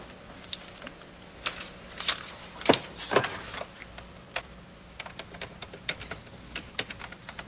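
Light clicks and knocks of a telephone handset and Rolodex being handled on a desk, with two louder knocks about three seconds in as the handset is lifted, then a run of small irregular clicks.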